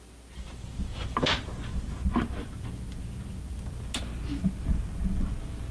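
Portable suitcase record player being handled as a record spins: a few sharp clicks and knocks from the tonearm and controls, the loudest about one and a half seconds in and again about four seconds in, over a low rumble from the turning platter.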